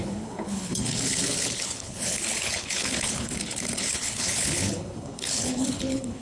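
Restaurant room noise with faint background voices and a single sharp click about a second in, plus light scraping of a fork lifting shredded chicken off a china plate.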